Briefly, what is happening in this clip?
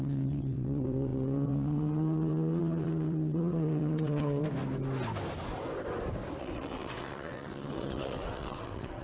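A sportbike engine running at high revs.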